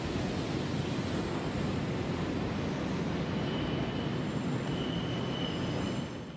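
Steady rumble of electric trains at a station platform, with a faint high squeal of wheels on rail through the middle. The sound fades out just before the end.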